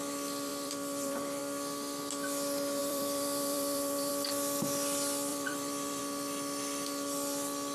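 Airbrush makeup compressor humming steadily, with a faint hiss of air and eyeshadow spraying from the airbrush gun in the middle of the stretch. A few light clicks.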